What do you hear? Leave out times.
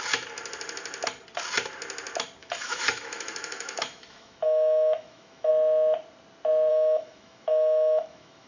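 Western Electric 302 rotary dial pulsing out a number: a quick burst of clicks for each digit, about six digits.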